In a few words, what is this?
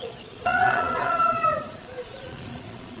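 rooster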